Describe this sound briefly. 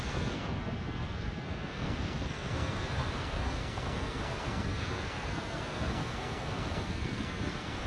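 Wind buffeting an action camera's microphone on a moving bicycle, a steady low rumble, mixed with sea surf breaking and washing up the shore.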